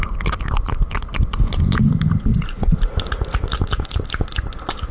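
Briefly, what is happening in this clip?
Close-miked ASMR mouth sounds: a dense run of rapid wet clicks, smacks and tongue taps, with a few louder low thuds mixed in.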